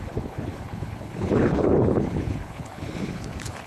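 Wind buffeting the microphone with a low, gusty rumble that swells louder about one and a half seconds in.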